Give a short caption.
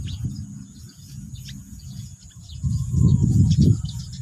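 Birds chirping over a steady high-pitched insect drone.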